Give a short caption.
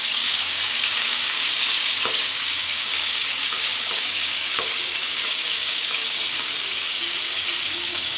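Pabda fish frying in hot mustard oil in a wok: a steady, loud sizzle with a few brief sharper spits, as more fish go into the oil.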